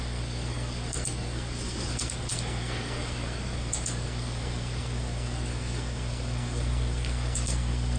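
A few faint clicks from a computer keyboard and mouse, some in quick pairs, scattered over a low steady hum: keys pressed while a date is corrected, then the mouse button.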